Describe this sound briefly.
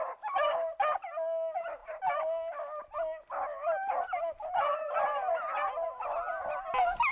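A pack of beagles baying and yelping together, the typical voice of hounds running a rabbit's scent trail.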